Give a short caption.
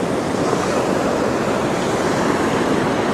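Ocean surf breaking and washing up a sandy beach, a steady rushing wash.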